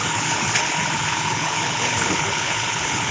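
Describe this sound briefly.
Steady harbour din: a fishing boat's engine running at idle, with people's voices mixed into the background.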